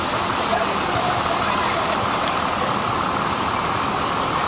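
Fire engine running its pump hard to feed a deck gun, with the water jet spraying: a steady loud rush over the drone of the engine.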